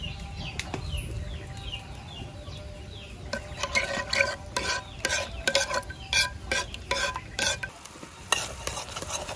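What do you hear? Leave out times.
A wooden paddle stirring and scraping in a cooking pot over a wood-fired clay stove, with scattered knocks.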